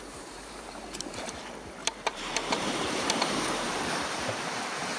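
Small sea waves breaking and washing up a sand beach; the wash swells about halfway through and dies away near the end. A few light clicks come before it.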